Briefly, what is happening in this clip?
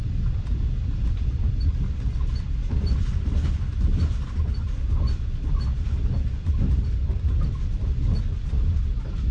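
Steady low rumble of a passenger train's carriage running along the track at speed, heard from inside the carriage, with faint light ticks now and then.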